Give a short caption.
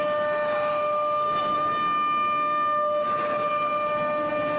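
CNC router spindle running at speed and cutting, a steady high whine with a cutting noise that rises and falls as the bit moves through the material. The router is a Patriot OrthoRoute with a 5 horsepower automatic-tool-change spindle.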